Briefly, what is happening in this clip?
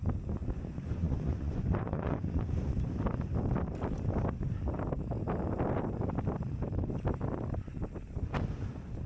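Wind buffeting the microphone of a camera on a mountain bike rider descending dry dirt singletrack, with a constant rumble of knobby tyres over rough ground and frequent short rattles and knocks from the bike.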